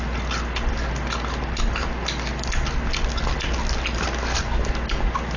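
Irregular small crunches and clicks, several a second, from eating and handling crispy honey-glazed fried chicken with plastic-gloved hands.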